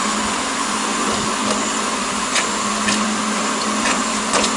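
Live-steam model locomotive under steam on the bench: a steady hiss from its lit gas burner and leaking steam pipework, with a faint steady hum under it. A few light clicks sound as its wheels and valve gear are pushed round by hand to clear condensate from the cylinders.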